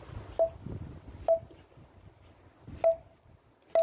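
Hatchet chopping a branch of firewood on a log chopping block: four sharp strikes, each with a brief ring.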